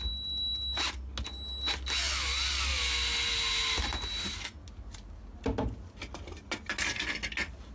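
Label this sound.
power drill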